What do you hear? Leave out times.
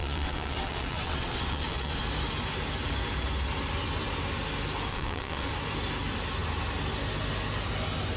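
Steady low mechanical hum with an even hiss over it, unchanging throughout.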